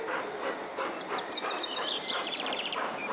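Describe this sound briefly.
Steam locomotive pulling away with a train.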